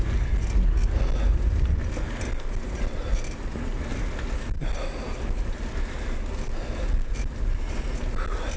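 Steady low rumble of wind buffeting the microphone, with tyre noise, as a Kulana tandem bicycle rolls along the road.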